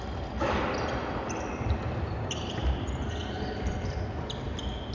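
Basketball game sounds: sneakers squeaking on a hardwood court in many short high chirps, with the ball bouncing in a few low thumps.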